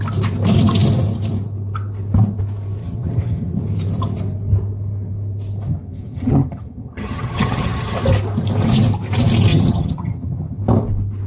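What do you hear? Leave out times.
Kitchen faucet running into a steel sink, the stream splashing over hands and a dish being rinsed.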